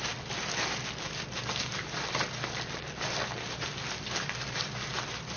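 Parchment paper crinkling and rustling, with a continuous run of small crackles, as gloved hands peel it off a slab of freshly steamed sticky rice cake.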